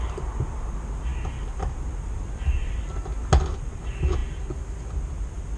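Small parts of a 3D-printed line-trimming rig being handled and fitted together by hand: scattered light clicks and taps, the sharpest nearly three and a half seconds in, with a few short, soft scrapes between them.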